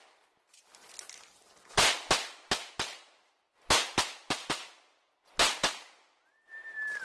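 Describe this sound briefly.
Pistol shots fired in quick pairs and runs of three or four.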